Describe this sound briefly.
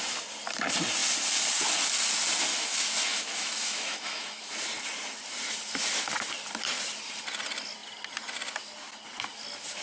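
Two bushbuck rams fighting with locked horns in long grass: a rustling hiss of grass being trampled and pushed through, with a handful of sharp clicks as horns knock together.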